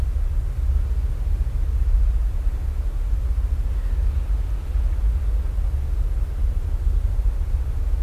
audresseles, meeresufer bei ebbe, vorbeifahrt fähre
morgens am meeresufer bei ebbe, möwen im aufflug, die dröhnende resonanz der vorbeifahrt der stündlich verkehrenden speed fähre
fieldrecordings international:
social ambiences, topographic fieldrecordings